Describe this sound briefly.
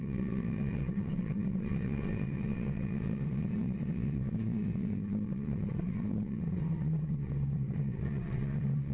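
Skoda Felicia rally car's engine heard from inside the cabin, run hard at stage pace. The pitch keeps rising and falling as it revs up through the gears and drops back.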